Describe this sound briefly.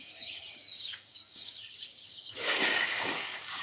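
Small birds chirping busily, many quick high chirps overlapping throughout.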